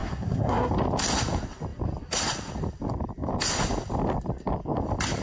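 Gunshots on a shooting range, four evenly spaced shots about a second and a quarter apart, each with a short echo, over steady low background noise.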